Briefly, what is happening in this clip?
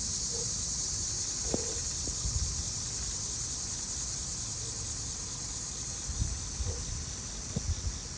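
Steady, high-pitched chorus of insects.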